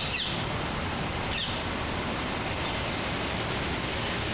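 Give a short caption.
Rose-ringed parakeets calling.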